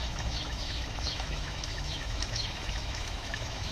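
Steady splashing and trickling of water running into a garden pond, with faint short high-pitched sounds here and there.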